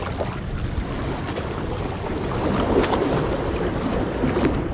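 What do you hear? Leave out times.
Surf washing against the jetty, with wind rumbling on the microphone.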